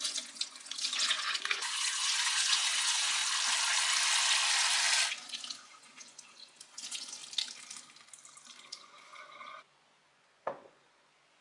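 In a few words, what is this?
water tap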